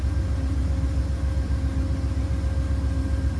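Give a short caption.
Amtrak passenger train rolling slowly into the station behind its diesel locomotive and easing to a stop: a steady, loud low rumble of the engine and of the cars' wheels on the rails, with faint steady tones above it.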